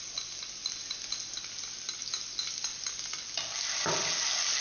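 Minced shallots and scallions sizzling in hot oil in a nonstick frying pan, with light clicks of chopsticks scraping them off a plate and stirring. The sizzle grows louder about three and a half seconds in as the rest goes into the oil and is stirred, with one sharp knock soon after.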